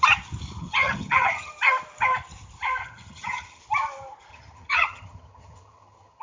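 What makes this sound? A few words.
beagle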